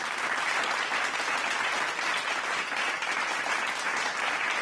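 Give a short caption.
Audience applauding: dense, steady clapping that starts as the speech stops and slowly fades.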